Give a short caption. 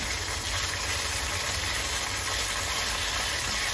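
Tofu cubes sizzling as they fry in a non-stick pan, stirred with a wooden spatula.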